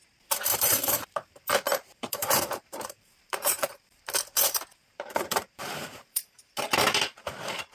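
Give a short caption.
Metal cutlery and kitchen utensils clinking and rattling as they are set one after another into a plastic cutlery tray in a kitchen drawer.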